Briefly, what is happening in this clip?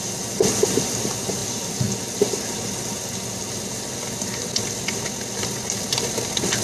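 A metal spoon stirring and scraping in a stainless steel pot while the contents sizzle.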